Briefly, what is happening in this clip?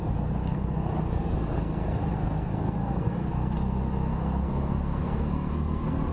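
Indoor racing go-kart's motor running hard, heard from on board over a heavy rumble. Its pitch climbs slowly along each straight and drops back going into the corners, several times over.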